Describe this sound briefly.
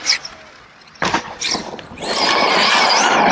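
Traxxas Sledge RC monster truck's brushless electric motor whining, rising and falling in pitch with bursts of throttle.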